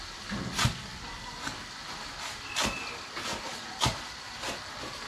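Hard objects knocking and clinking: about six sharp, irregularly spaced strikes over a steady background hiss.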